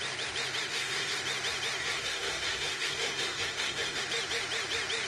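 Worx WU377 20V cordless hammer drill motor whirring, its pitch rising and falling about seven times a second as the trigger is pulsed rapidly, with the motor following each press. It cuts off suddenly at the end.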